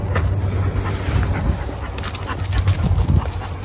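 A dog panting, with light rustling and scrabbling of paws over stone steps and long grass.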